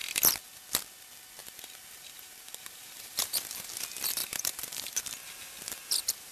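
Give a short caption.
Small clicks, taps and scrapes of hand tools and metal parts as the electrical control box on a Hardinge HC chucker lathe is worked on and its cover opened.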